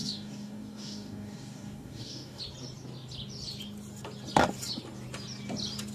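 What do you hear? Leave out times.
Small birds chirping faintly and repeatedly, short high chirps coming in runs, over a steady low hum. A few sharp clicks cut in.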